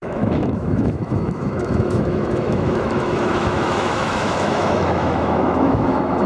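Wind buffeting the microphone over highway traffic noise, with a large bus passing close by about three and a half seconds in.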